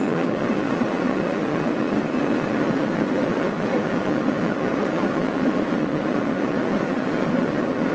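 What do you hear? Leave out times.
Inside a 2008 Alstom R160A-2 subway car: the steady, loud rumble and hum of the train.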